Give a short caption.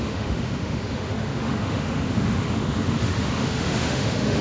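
Ocean surf breaking on rocks and washing up a sand beach: a continuous low rumble of the waves with wind buffeting the microphone.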